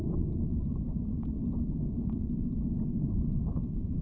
lake Kertuoja, Lithuania, paracord drone
20 meters long paracord between the trees .contact microphones capturing the drone